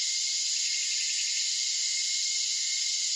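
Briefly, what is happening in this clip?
Dense, steady chorus of cicadas in a highland rainforest, a high hiss-like drone with a thin steady whine running under it.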